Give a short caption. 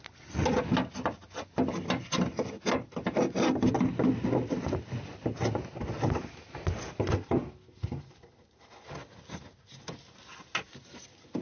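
Gloved hands working a new bulb and its plastic cover into the back of a 2015 Chevy Equinox headlight housing: irregular scraping, rustling and clicking, broken by a couple of short pauses.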